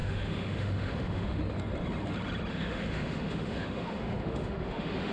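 Steady wind buffeting the microphone over the low wash of open water, with a single sharp click right at the start.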